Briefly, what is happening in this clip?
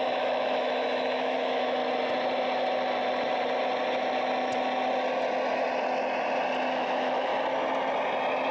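Radio-controlled scale Liebherr 970 hydraulic excavator running: a steady motor hum and hydraulic pump whir.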